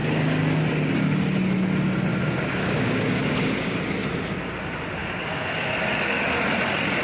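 Passing road traffic: a motor vehicle's engine drone swells and fades, then swells again near the end. A few sharp clicks sound over it.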